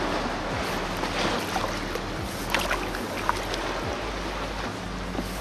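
Steady water and wind noise around a kayak, with a few light clicks and knocks about halfway through as a small barbel is handled and lifted out of the water by the line.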